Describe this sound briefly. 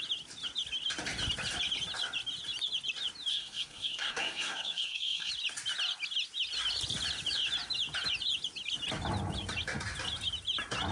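A crowd of baby chicks peeping without a break, many short high cheeps overlapping.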